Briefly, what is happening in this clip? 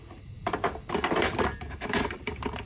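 Plastic clicks and knocks of a Nescafé Dolce Gusto Mini Me capsule holder being fitted into the machine and its lever being worked.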